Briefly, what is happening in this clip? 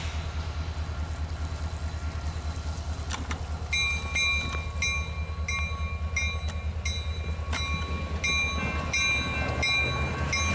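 Diesel-electric freight locomotives running at low speed as the train approaches a grade crossing, with a steady low engine drone.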